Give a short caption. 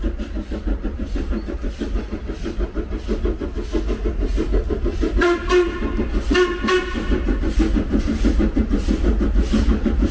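Steam locomotive approaching, its exhaust chuffing in an even beat that grows louder as it nears.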